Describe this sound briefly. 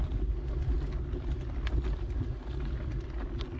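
Mountain bike riding along a dirt trail: a steady low rumble of tyres and frame on the camera mount, with scattered clicks and rattles.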